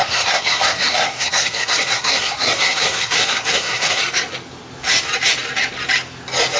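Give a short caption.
Hand file scraping over a forged steel horseshoe held in a vise: repeated rasping strokes, cleaning up the wedge and heel caulk.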